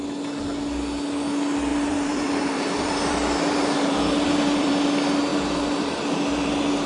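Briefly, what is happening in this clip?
Kenwood stand mixer running with its whisk attachment beating butter, oil and powdered sugar in a steel bowl.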